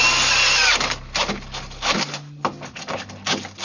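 Cordless drill driving a hole saw into thick hardwood. It runs steadily with a whine for about the first second, then stops and comes back in short, separate bursts.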